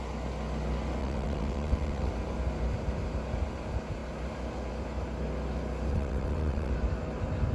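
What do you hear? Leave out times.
A steady low rumble with a faint hum, slowly growing louder.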